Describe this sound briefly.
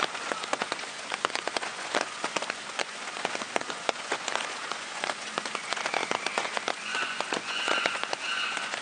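Steady rain falling, a dense patter of drops hitting a surface.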